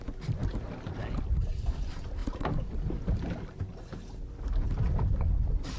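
Wind rumbling on the microphone and water against the hull of a boat at sea, with a faint steady hum underneath. A few clicks and knocks sound, the sharpest about two and a half seconds in, and a short hiss comes near the end.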